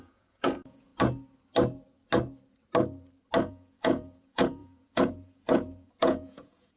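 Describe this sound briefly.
Rhythmic chopping blows on wood: a few scattered knocks.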